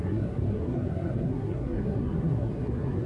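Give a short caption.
Airplane cabin noise: a steady, unchanging rumble of engines and airflow, with a faint constant whine high above it.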